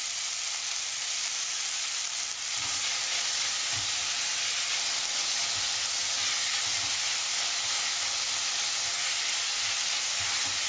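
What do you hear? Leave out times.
Chopped kimchi hitting a hot stainless steel wok and frying in oil.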